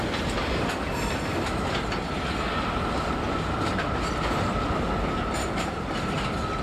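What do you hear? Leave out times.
Freight train wagons, steel-coil carriers and open box wagons, rolling past close by: a steady heavy rumble with wheel clatter.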